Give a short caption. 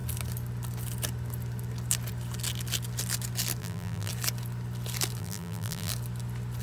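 Horsfield tortoise biting and tearing at a crisp green leaf held by hand.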